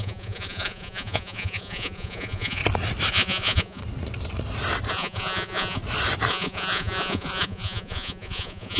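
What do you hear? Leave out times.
Hand sanding with 100-grit sandpaper on dried Bondo body filler patched into a hollow-core door.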